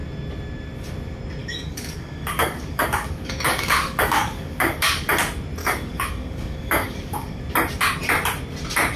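Table tennis rally: the ball clicking off the paddles and bouncing on the table in a quick, even back-and-forth of sharp clicks that starts about two seconds in.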